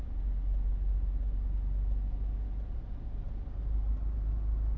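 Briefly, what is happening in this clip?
Steady low engine and road rumble inside the cabin of a Toyota towing a caravan.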